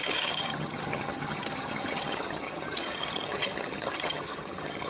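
Frozen green peas tipped from a plate into a pot of stew: a rush as the bulk of them slides in at the start, then single peas clicking in now and then against a steady hiss.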